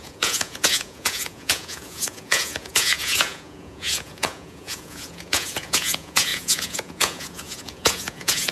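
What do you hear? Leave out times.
A deck of oracle cards being shuffled by hand.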